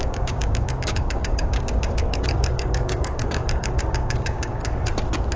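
Bicycle freewheel ratchet ticking rapidly as the rider coasts, then stopping near the end as the bike comes to a halt.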